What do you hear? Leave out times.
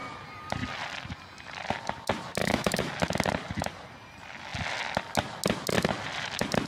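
Aerial fireworks display: dense, rapid crackling and popping from glittering crackle shells, with many sharp bangs close together and the loudness rising and falling in waves.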